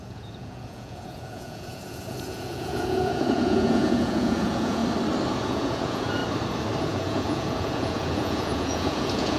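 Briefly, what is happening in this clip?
Indian Railways WAG-9 electric locomotive and its rake of passenger coaches passing close at speed, wheels running on the track.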